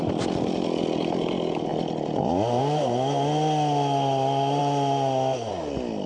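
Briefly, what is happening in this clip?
A two-stroke chainsaw running loud, its engine pitch climbing and falling over and over as the throttle is opened and eased off.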